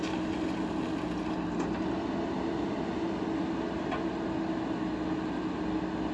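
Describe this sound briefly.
JCB 3DX backhoe loader's diesel engine running steadily while its backhoe works in gravel.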